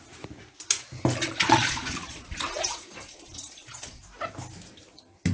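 Shallow water splashing and sloshing as a hand reaches into a tank of turtles and lifts one out, with water running off its shell. The loudest splashing comes about one and a half seconds in, and there is another sudden splash near the end.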